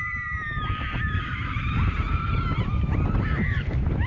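Riders on a water-ride boat screaming in one long held scream as the boat goes down its drop, over a steady rush of wind and water on the microphone; the scream breaks off just before the end.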